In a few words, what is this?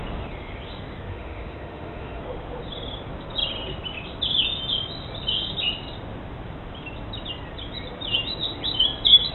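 songbird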